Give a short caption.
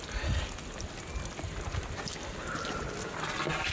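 A perforated metal skimmer stirring thick cream sauce in a large aluminium pot, with soft sloshing and scattered knocks.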